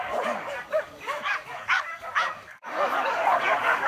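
A pack of hunting dogs yelping and baying in the chase of wild boar, several dogs overlapping in quick, high calls. The sound breaks off abruptly a little under three seconds in and comes back as a denser chorus of yelps.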